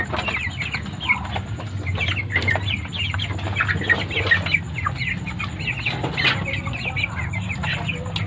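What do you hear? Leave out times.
A crowded flock of broiler chickens clucking and calling continuously, with many short clicks and taps among the calls and a steady low hum underneath.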